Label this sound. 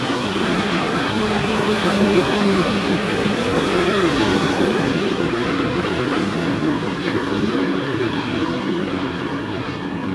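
race cars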